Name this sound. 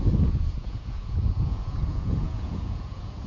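wind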